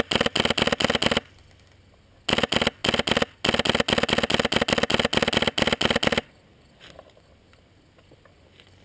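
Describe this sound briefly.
Polarstar air-powered Magpul M4 airsoft rifle firing rapid bursts.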